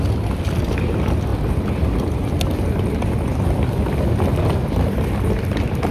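Hard-shell suitcase's wheels rolling over rough concrete pavement: a steady low rumble with a few small clicks. Near the end it cuts off abruptly and a steady low hum takes over.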